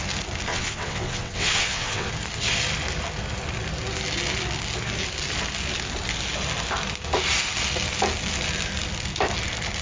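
Sooji dosa batter sizzling steadily on a hot oiled tawa as it is spread with a ladle, with a few light taps of the ladle against the pan in the second half.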